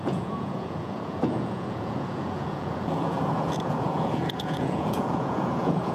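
Diesel track motor car running as it slowly tows a herbicide sprayer car along the rails, its engine and wheel noise growing louder from about two and a half seconds in. A few short, high squeaks come near the middle.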